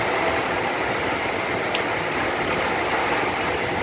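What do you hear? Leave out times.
Steady noise of a heavy storm, wind and rain.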